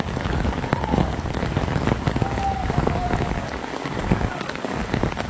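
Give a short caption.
Heavy rain falling steadily on wet red-stone paving and tree leaves.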